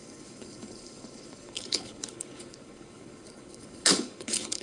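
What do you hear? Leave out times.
Plastic clicks and scrapes from the side tabs of a GoPro display box being pulled down.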